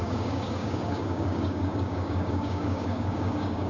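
Bangladesh Railway diesel locomotive 2907 passing along a platform, its engine a steady low hum, with faint clicks now and then.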